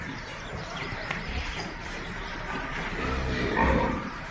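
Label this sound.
cattle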